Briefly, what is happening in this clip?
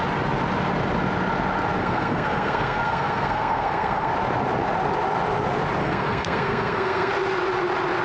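Steady engine and tyre noise inside a BMW M3's cabin while cruising at highway speed, with the engine note drifting only slightly.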